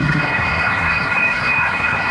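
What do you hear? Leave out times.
Railroad grade-crossing bell ringing steadily while the crossing lights flash, over a heavy low rumble and buffeting from the freight train that has just passed and is pulling away.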